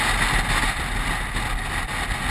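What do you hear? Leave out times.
Wind rushing over a helmet-mounted camera's microphone, with the roll of mountain-bike tyres on asphalt.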